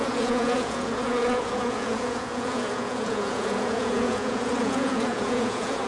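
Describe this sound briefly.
Many honey bees buzzing in flight together: a steady drone that wavers slightly in pitch and loudness.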